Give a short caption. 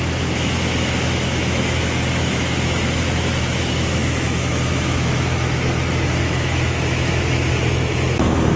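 Steady drone of a single-engine Cessna's piston engine and propeller, heard from inside the cabin in cruise flight.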